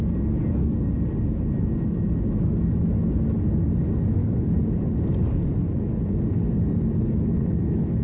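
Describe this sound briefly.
Steady cabin drone of an Airbus A330-200 with GE CF6-80E1 engines: a loud low rumble with a few steady humming tones, unchanging throughout.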